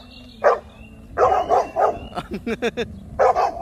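Yellow Labrador retrievers barking in repeated short bursts, with a quick string of short barks in the middle. They are alarm-barking at a horse statue as if it were a real horse.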